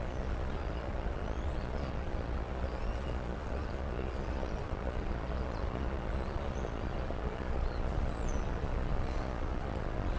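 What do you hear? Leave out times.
Small birds chirping, many short quick notes sliding up and down, over a steady low rumble of outdoor background noise.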